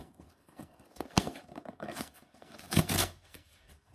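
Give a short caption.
Cardboard shipping box being torn open by hand: several short ripping tears.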